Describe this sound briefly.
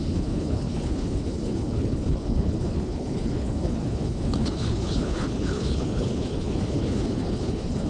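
Steady rushing roar of water pouring over the dam spillway, mixed with wind on the microphone.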